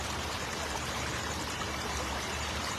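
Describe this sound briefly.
Shallow river water running steadily, a constant even rush of flowing water.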